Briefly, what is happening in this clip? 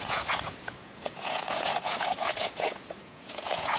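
A hand-held rock crushing and grinding lumps of campfire charcoal against a flat stone slab: quick crunching and scraping strokes in three bursts with short pauses between.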